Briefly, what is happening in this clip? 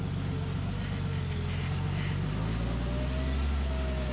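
Jeep rock crawler's engine running at low revs under load as it climbs a rock ledge, its pitch dropping sharply and picking back up several times as the throttle is eased off and fed again.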